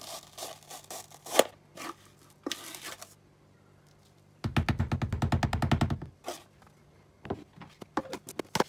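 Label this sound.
spoon scraping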